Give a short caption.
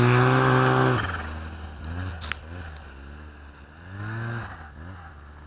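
Snowmobile engine at throttle, pulling away uphill through deep snow.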